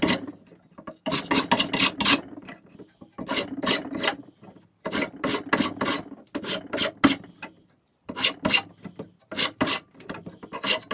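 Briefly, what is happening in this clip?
Flat spokeshave cutting a wooden chair spindle clamped in a shave horse.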